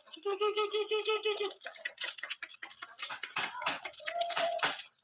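A puppy whining in short pulses, then a brief drawn-out whine, amid quick clicks of its claws on a tiled floor.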